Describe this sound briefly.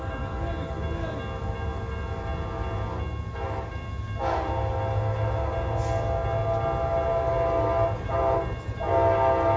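Amtrak Siemens ALC-42 Charger locomotive horn sounding a series of blasts as a passenger train approaches, growing louder.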